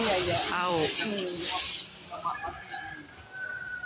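A person's voice speaking briefly, with a loud high-pitched vocal sound about a second in. Then a quieter background with a faint thin whistle-like tone near the end.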